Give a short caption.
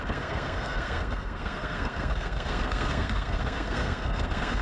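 Motorcycle riding at speed.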